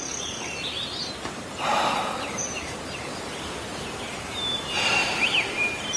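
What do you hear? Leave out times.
Scattered short bird chirps over a steady background hiss.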